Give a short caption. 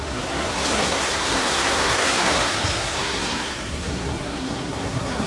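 Ocean waves breaking on a shore.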